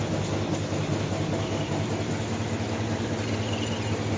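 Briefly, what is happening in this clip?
High-speed paper-straw wrapping machine (Azone AZ-SP300) running steadily: a continuous fast mechanical clatter over a low hum, the speed holding even.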